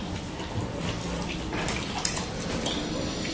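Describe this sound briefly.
People eating rice and curry with their hands from metal plates: soft wet sounds of chewing and of rice being mixed.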